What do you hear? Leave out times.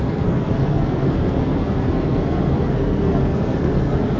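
Steady low engine and road rumble heard from inside a moving car's cabin in city traffic.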